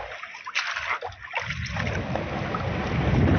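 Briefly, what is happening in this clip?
Shallow seawater lapping and trickling among rocks and tide pools on a reef flat at low tide.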